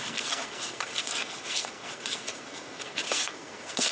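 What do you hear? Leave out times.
Stack of 3x4 cardstock pocket cards being handled and shuffled: faint, scattered rustles and light taps of card on card.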